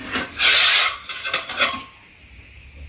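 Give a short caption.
Metal spoons and chopsticks clinking and scraping against bowls while eating soft-tofu stew: a string of short clicks.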